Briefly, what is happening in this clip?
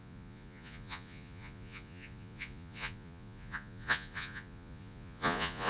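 Small sharp clicks and taps of a plastic smart key fob being handled, as its metal emergency key blade is slid back into the housing and clicks into place.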